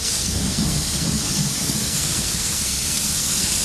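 Steady rain with a low rumble of thunder.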